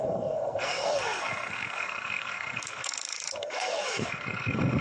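Toy RC excavator's small electric motors whining in short rising and falling glides as the boom and arm move, with a fast rattling gear ratchet about three seconds in. A few low thumps near the end as the bucket works the dirt.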